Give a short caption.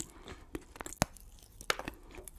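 Close-miked biting and chewing of a lump of chalk clay: many sharp, crisp crunches one after another.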